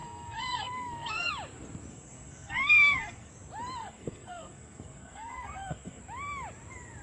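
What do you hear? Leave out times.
Newborn kittens mewing over and over, short high cries that rise and fall, one after another.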